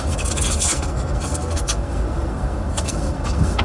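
Plastic lunch-container lid and bowl being handled: light rubbing and a few small clicks and scrapes, over a low steady room hum.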